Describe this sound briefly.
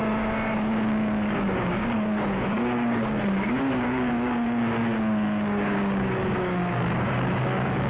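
Renault Clio III Cup race car's 2.0-litre four-cylinder engine, heard from inside the cockpit, pulling hard away from the race start.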